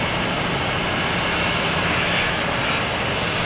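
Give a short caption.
Boeing 767-300ER's twin jet engines at approach power on final approach with the landing gear down.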